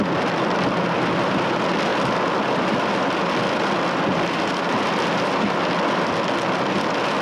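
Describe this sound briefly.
Heavy cloudburst rain falling on the roof and windows of a car, heard from inside the cabin.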